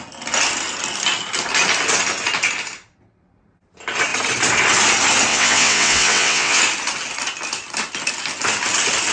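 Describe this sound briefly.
Thousands of wooden Kapla planks clattering and cascading as a big plank tower and its domino runs collapse in a chain reaction. It comes in several waves with brief pauses between them.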